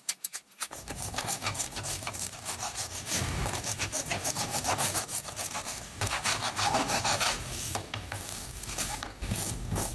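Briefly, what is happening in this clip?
A small stiff brush scrubbing rusty screws and a metal bushing in water in a plastic dish, in quick back-and-forth strokes.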